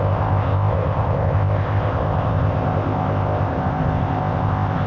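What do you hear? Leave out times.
Road traffic.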